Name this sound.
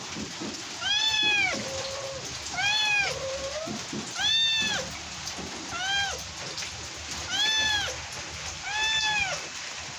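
cat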